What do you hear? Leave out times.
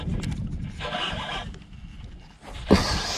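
Spinning reel being cranked in spurts, its gears giving a fast whirring rattle.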